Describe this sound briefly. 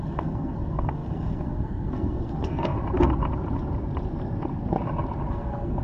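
Water rushing along the hull of a heeled Bénéteau First 30 sailboat under sail in light wind, with wind on the microphone.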